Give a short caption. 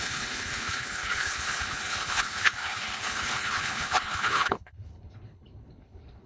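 Bosch circular saw cutting 3/4-inch marine plywood, steady and loud, in short clips that cut in and out abruptly.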